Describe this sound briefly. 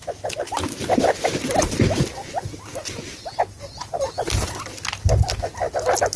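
Francolins pecking seed from a plastic bottle feeder and stepping on a wooden stump: light, irregular taps and scratches, coming in quick runs of pecks a few times.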